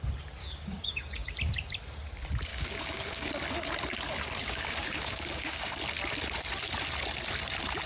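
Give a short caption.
A few bird chirps over a low rumble.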